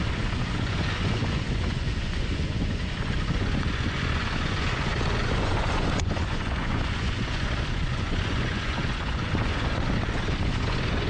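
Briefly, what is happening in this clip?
Piaggio MP3 500 three-wheel maxi scooter riding on a dirt road, heard from a camera mounted low between its two front wheels: tyres on dirt and gravel with wind on the microphone, a steady loud noise.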